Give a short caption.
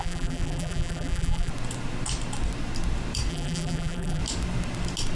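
Small plastic clicks and rustling handling noise from hands working on a NanoPi R2S mini router.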